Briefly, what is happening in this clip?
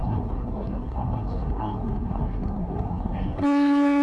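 Steady highway road and engine noise in a semi truck's cab.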